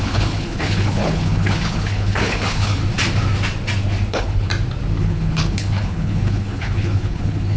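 A spoon clicking and scraping against a glass chutney jar and a plate, a scatter of short sharp clinks, over a steady low hum.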